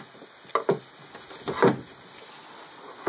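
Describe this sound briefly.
A slipcase being worked off a doll's display box by one hand: a few short scuffs and knocks, spaced irregularly.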